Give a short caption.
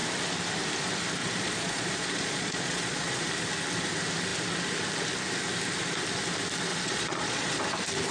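Crumbled urad dal fritter and cotton milk plant leaves sizzling as they are stir-fried in a stainless steel pan, with a wooden spatula scraping the pan.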